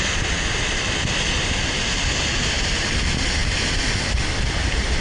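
Sea surf breaking on the rocks below the cliffs, a steady wash of noise, with wind rumbling on the microphone and two dull thumps, the louder one near the end.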